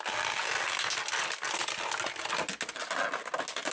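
Thin clear plastic bag crinkling and crackling as hands pull an action figure out of it: a dense, continuous run of crackles and small snaps.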